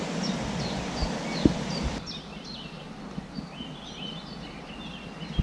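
Songbirds chirping and trilling over a faint outdoor hiss, fading in from silence. A single sharp thump comes about one and a half seconds in, and the background hiss drops abruptly a moment later.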